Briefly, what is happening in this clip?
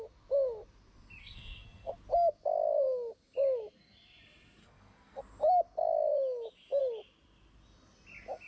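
Spotted dove cooing.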